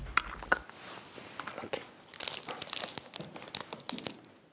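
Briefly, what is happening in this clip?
Wrapping paper and a small box being handled carefully, crinkling and crackling with scattered clicks.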